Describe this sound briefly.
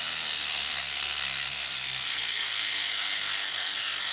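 Angle grinder grinding the rusty iron of an axe blade clamped in a vise.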